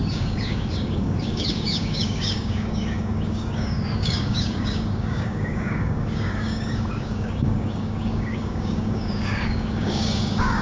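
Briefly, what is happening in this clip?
Birds calling outdoors: several birds giving series of quick, high, falling chirps and calls throughout, over a steady low hum.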